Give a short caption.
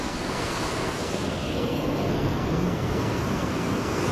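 Sea surf breaking and washing over coastal rocks, with wind buffeting the microphone.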